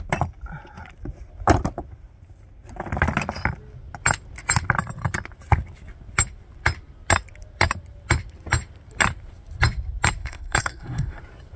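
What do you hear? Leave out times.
Hammering: sharp metal-on-hard strikes with a ringing edge. A few come at uneven gaps.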